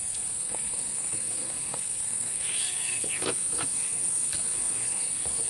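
Steady high-pitched drone of insects in the forest, with a few sharp clicks a little past halfway.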